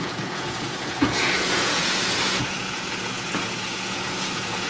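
Chicken curry sizzling and bubbling in a clay pot over a gas flame: a steady hiss, with a louder burst of hissing from about one to two and a half seconds in.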